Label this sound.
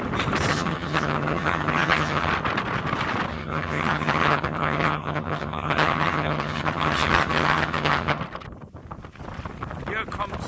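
wind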